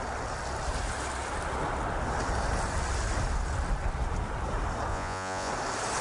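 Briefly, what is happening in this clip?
Ocean surf.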